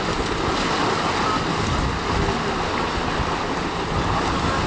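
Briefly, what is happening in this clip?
Wind rumbling on the microphone over a steady wash of river water, with no single event standing out.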